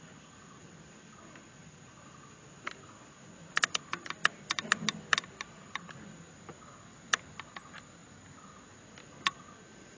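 Steady high-pitched insect drone with faint repeated chirps. A quick run of about a dozen sharp clicks starts about three and a half seconds in, and a few single clicks follow later.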